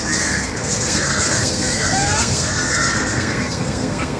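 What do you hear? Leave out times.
Huge flock of starlings in a murmuration, a continuous dense chatter of many harsh calls overlapping at once.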